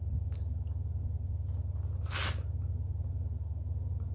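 A short, sharp breath of air about halfway through, over a steady low hum.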